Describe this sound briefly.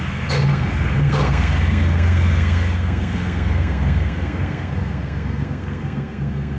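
Hair-cutting scissors snipping through hair.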